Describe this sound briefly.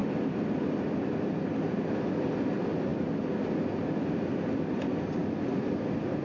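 Steady cabin noise inside a jet airliner on its landing approach: engine and airflow making a low, even rumble that does not change, with a few faint clicks.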